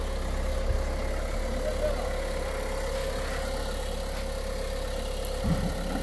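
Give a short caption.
Ford Figo Aspire's engine running steadily at low revs as the car creeps over a rutted dirt track.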